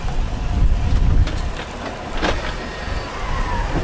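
Chevrolet Silverado pickup truck driving slowly past, a low steady rumble with wind buffeting the microphone. One sharp knock about two and a half seconds in.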